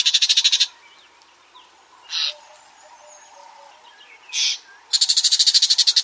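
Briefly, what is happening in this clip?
Souza's shrike calling.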